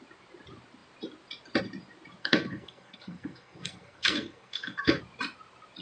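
Light, irregular clicks and taps of a laptop hard drive and its foil sleeve being handled and fitted by hand into the opened chassis of a Dell Inspiron 11 3000.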